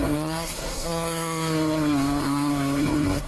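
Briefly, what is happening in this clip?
An Engrave-It engraver pen buzzing as its vibrating tip scratches letters into black paper.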